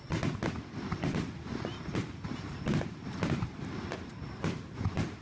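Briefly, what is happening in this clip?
Aerial firework shells recorded close up, bursting in quick succession: a dense run of sharp bangs over a continuous low rumble.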